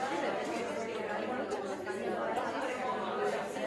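Overlapping chatter of many voices at once: students talking among themselves in small groups in a large classroom.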